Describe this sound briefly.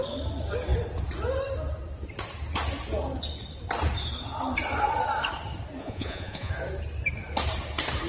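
Badminton play in a large echoing indoor hall.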